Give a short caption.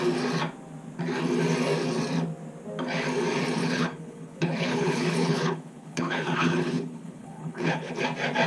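A flat fret-leveling bar rasping back and forth along a guitar neck's stainless steel frets. It starts after a couple of knocks, runs as a steady gritty rasp.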